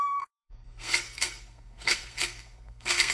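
A puppy's short awoo howl, rising and then holding its pitch, ends under half a second in. Then dry kibble rattles in a dog bowl being shaken: a few separate shakes, then a longer run of rattling near the end.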